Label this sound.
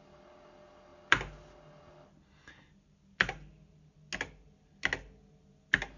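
computer keyboard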